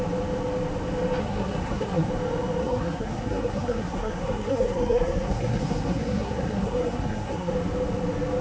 Szymanowskiego, Lidl store - locked in a compartment
recorder was locked in a smal plastic trunk of a scooter, which was parked on a store parking lot nearby AC units. they turn off for a little while and you can hear the ambience of the parking lot. later in the recording the AC units kick back on. (roland r-07 internal mics)